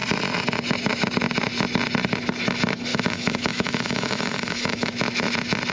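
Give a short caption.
MIG arc welding: a steady, dense crackle and sizzle of the welding arc as a weld bead is laid on a steel plate, over a low steady hum.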